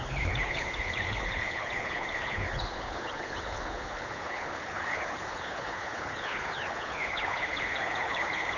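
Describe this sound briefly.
Several songbirds singing in a dawn chorus.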